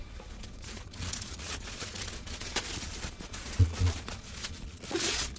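Packing paper and plastic wrapping rustling and crinkling in irregular bursts as someone digs through a cardboard shipping box. There are two low knocks about three and a half seconds in.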